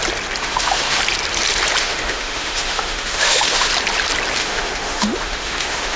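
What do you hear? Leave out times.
Water splashing and trickling steadily.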